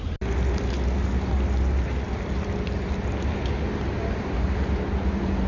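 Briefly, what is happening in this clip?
Road traffic with cars driving slowly past close by, a steady low rumble of engines and tyres.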